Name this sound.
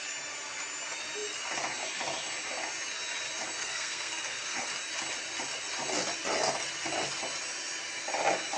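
hand mixer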